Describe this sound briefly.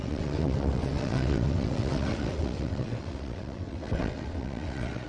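Double-stack container freight train rolling past close by: a steady rumble of steel wheels on rail, with a few sharper clanks from the cars.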